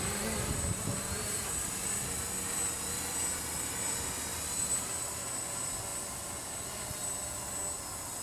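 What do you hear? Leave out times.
Witespy quadcopter's electric motors and propellers whining in flight, the pitch wavering up and down as the motors speed up and slow down to hold it steady in gusty wind.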